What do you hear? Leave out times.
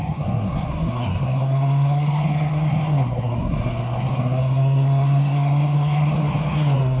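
Supercharged 6.2-litre LS9 V8 in a third-gen Camaro, breathing through a 3-inch true dual exhaust, running loud at part throttle on a chassis dyno.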